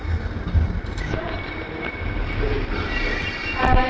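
Outdoor background noise: a low, uneven rumble with a faint steady tone above it. A single sharp click near the end is the loudest moment.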